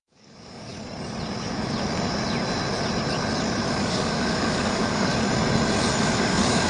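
After a brief gap of silence, the rumble of an approaching electric freight locomotive and its train rises steadily, growing louder as it comes closer.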